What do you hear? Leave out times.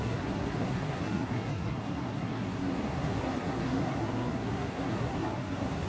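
Heavy ocean surf breaking and washing over a flat rock shelf: a continuous, loud rush of churning white water with no distinct individual crashes.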